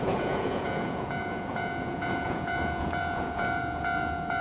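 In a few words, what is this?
train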